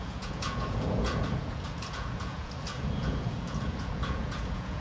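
Rain falling, with drops tapping irregularly and sharply on a hard surface close by over a steady low rumble of the storm.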